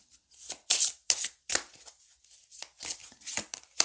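A deck of oracle cards being shuffled and handled by hand: a run of short, quick card swishes, with a brief lull a little after halfway.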